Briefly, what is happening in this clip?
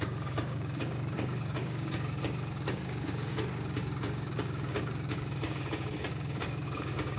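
IZh two-stroke motorcycle engine idling steadily.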